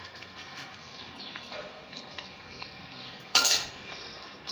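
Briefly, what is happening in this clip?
Stirring in a karai of frying taro-leaf greens: a utensil clinks and scrapes against the metal pan over a sizzling hiss.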